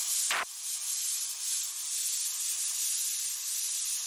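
Vinod stainless-steel pressure cooker letting off steam through its weight valve in a loud, steady hiss: its second whistle, the sign that the two whistles of cooking are done. A brief thump about half a second in.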